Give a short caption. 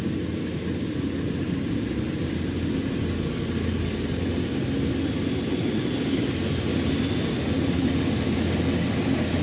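Rice combine harvester's engine running with a steady low drone, growing gradually louder.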